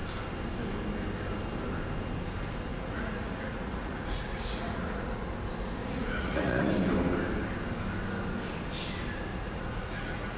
budapest, trafo, gallery
inside the small art gallery of the cultural venue rafo. sound impression from a media exhibition about danger in the cities
international city scapes - social ambiences, art spaces and topographic field recordings